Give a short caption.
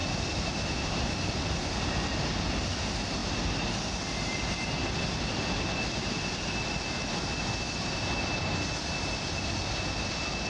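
Freight cars of a mixed freight train rolling past on a curve: a steady rolling rumble of wheels on rail.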